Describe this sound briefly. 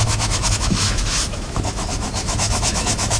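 Coloured pencil (Arteza Professional) rubbing on coloring-book paper in quick, even back-and-forth strokes, faint, as a background is shaded in layers with the pressure slowly increasing.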